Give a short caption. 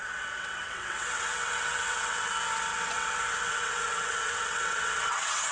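TCS WoW Sound decoder in an N-scale SC-44 Siemens Charger playing its diesel prime-mover ignition through the model's speaker.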